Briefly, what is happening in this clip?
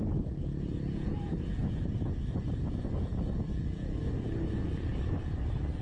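Steady wind buffeting on the microphone of a moving bicycle.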